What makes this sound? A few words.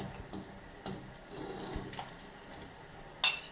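spoon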